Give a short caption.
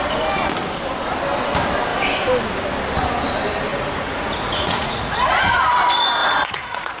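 Indoor volleyball rally in a large echoing sports hall: players' and supporters' voices calling and shouting, with occasional sharp thuds of the ball being struck.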